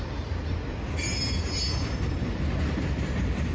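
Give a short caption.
Freight train of enclosed autorack cars rolling past: a steady heavy rumble of steel wheels on rail, with high-pitched wheel squeal coming and going several times.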